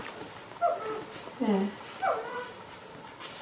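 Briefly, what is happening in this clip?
Baby monkey whimpering.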